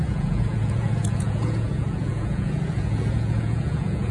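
Steady low engine hum of a motor vehicle idling close by.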